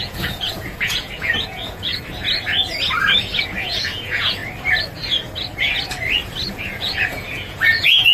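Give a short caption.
Red-whiskered bulbuls chirping at the nest while the parents feed their nestlings.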